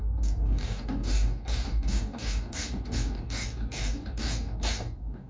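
Ratchet socket wrench with a thin 10 mm socket clicking in a steady run of short strokes, about three a second, as a nut is tightened down onto an air rifle's stock fixing.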